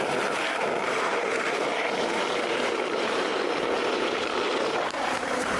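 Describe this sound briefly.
Skateboard wheels rolling steadily over pavement.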